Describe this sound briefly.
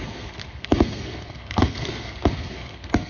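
Aerial fireworks firing.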